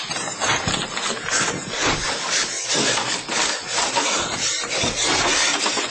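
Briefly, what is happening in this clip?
Continuous irregular scraping, rustling and knocking of a handheld camcorder being jostled and swung about.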